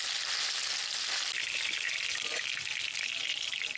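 Pieces of marinated stingray frying in hot mustard oil in a steel karai: a steady sizzle full of small crackling pops, which grows denser and louder about a second in.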